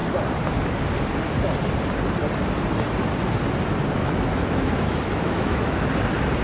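A boat's bilge pump outlet jetting a stream of water that splashes steadily into the sea beside the hull, over a steady low rumble.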